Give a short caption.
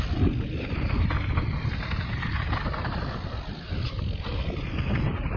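An e-mountain bike ridden down a rough trail: steady wind buffeting on the microphone and tyre rumble, with frequent knocks and rattles from the bike over the bumps.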